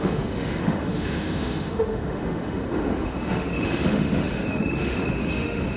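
New York City subway train running past on the track beyond the columns: a steady rumble of wheels on rail, with a brief hiss about half a second in and a thin, steady high squeal in the second half.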